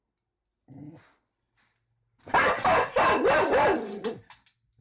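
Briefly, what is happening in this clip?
A dog growling low, falling quiet.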